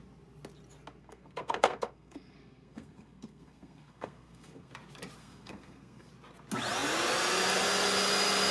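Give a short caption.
A few clicks and knocks.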